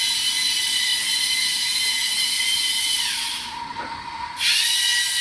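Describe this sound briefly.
LEGO Mindstorms EV3 TRACK3R's large motors driving its tracks.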